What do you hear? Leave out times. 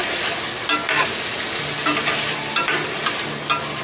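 Chicken frying in a Cuisinart stainless steel sauté pan, a steady sizzle broken by many sharp scrapes and knocks of a plastic spatula stirring against the pan.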